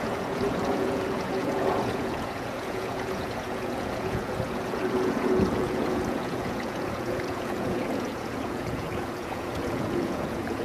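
Airbus A300-600ST Beluga's twin General Electric CF6-80C2 turbofans on landing approach, heard from the ground: a steady rushing jet noise with a constant humming engine tone.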